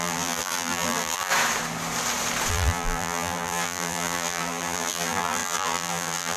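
Plastic bubble wrap and packaging rustling and crinkling in the hands as a product is unwrapped, with irregular sharp crackles, the loudest about one and a half seconds in and a cluster near the end, and a dull bump about two and a half seconds in.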